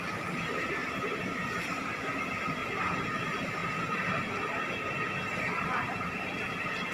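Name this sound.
store ambience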